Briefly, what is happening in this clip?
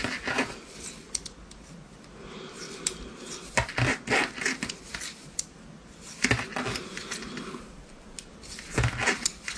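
Knitting needles clicking and scraping against each other as stitches are worked, with the rustle of wool yarn.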